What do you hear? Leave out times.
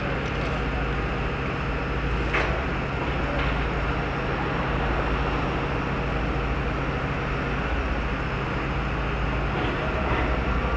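Kirow railway crane's diesel engine running steadily while its jib lifts a track panel.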